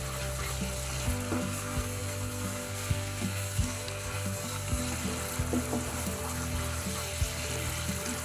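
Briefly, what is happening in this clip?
Tomato sauce sizzling and bubbling in a nonstick frying pan while a wooden spatula stirs it, with small pops and scrapes throughout.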